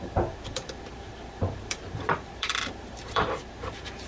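Small metal clicks and taps of a screwdriver and a tiny screw being fitted into the metal body of a Daiwa BG90 spinning reel. It is a string of sharp ticks with a brief rattle in the middle, the loudest click coming about three quarters of the way through.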